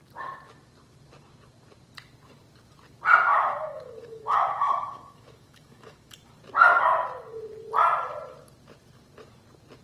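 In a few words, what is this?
dog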